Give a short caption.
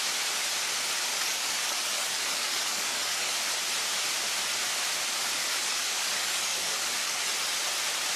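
Waterfall cascading down stepped rock ledges into a pool: a steady rush of falling water.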